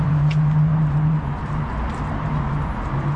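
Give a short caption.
Outdoor walking ambience: a steady rumble with faint regular high ticks.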